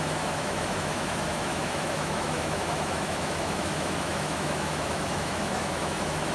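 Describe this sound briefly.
Computerised embroidery machine stitching at speed.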